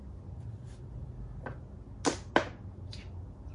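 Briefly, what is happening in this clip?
Plastic makruk (Thai chess) pieces clacking against the board as they are picked up and set down: a handful of sharp clicks.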